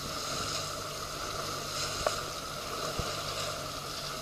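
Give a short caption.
A small boat on the water: a steady low hum from the boat's motor over water and wind noise. A few short knocks stand out.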